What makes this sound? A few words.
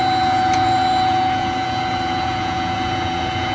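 cylindrical grinder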